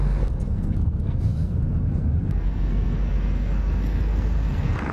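Car cabin noise while driving: a steady, heavy low rumble of engine and road. Near the end the rumble drops and a hiss comes in.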